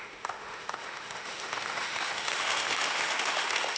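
Audience applauding: it starts faint and builds steadily louder over the few seconds.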